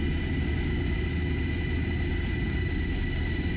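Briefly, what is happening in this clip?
HH-60G Pave Hawk helicopter's twin turboshaft engines running steadily: a high turbine whine over a low drone, heard from the cabin door.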